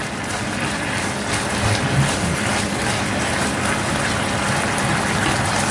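Marinated chicken legs bubbling and sizzling in oil and their own juices in an open pan after steaming under a lid: a steady hiss with faint crackles.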